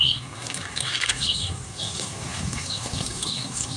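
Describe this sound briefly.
Madagascar teal ducklings peeping.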